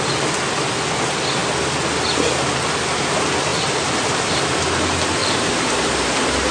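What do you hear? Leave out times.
Steady rain falling on paved asphalt, an even hiss with faint scattered ticks of drops.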